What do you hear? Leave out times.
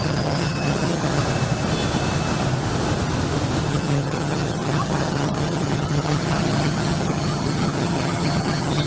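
Steady road traffic noise of a busy city street, a continuous low engine hum of passing vehicles, with a few short faint high beeps here and there.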